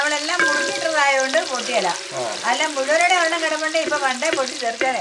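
Chopped green chillies sizzling in hot oil in a large aluminium pan, stirred with a wooden spatula, being fried until their moisture cooks off. A person's voice talks over the sizzle.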